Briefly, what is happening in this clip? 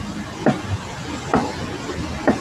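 Computer mouse button clicking.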